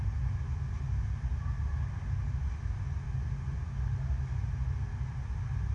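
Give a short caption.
Steady low rumble and rushing water from an indoor artificial sheet-wave surf machine, its pumps driving a constant flow of water up the wave surface.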